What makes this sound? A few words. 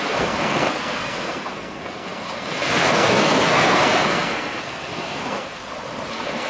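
lake waves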